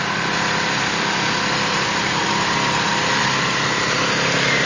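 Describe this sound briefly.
A machine running steadily, with a constant hum of several fixed pitches over an even rushing noise that does not change.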